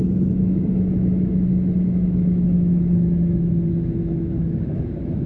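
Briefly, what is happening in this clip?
Boeing 737-800 engines heard from inside the cabin.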